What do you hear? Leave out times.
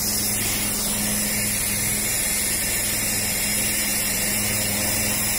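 Military helicopter running on the ground with its main rotor turning: loud, steady engine and rotor noise with a thin high turbine whine over it.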